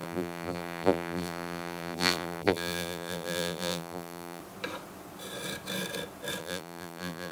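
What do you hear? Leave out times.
Hand chisel paring and scraping oak inside the blade opening of a Japanese plane block.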